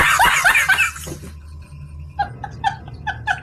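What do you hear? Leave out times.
A man laughing hard.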